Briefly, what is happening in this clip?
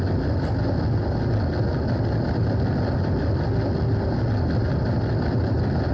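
A loud, steady drone of heavily distorted guitar effects from a pedalboard: a dense, engine-like wash with no breaks or distinct attacks.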